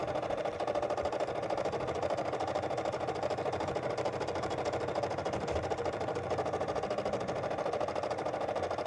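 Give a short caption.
Brother SE600 embroidery machine stitching a design: a fast, even needle rattle that runs steadily without a pause.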